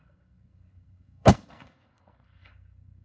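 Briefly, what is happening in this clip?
Two AR-style rifles firing single shots at an uneven pace, about twenty reports in all, some coming in quick pairs as the two shooters' shots overlap.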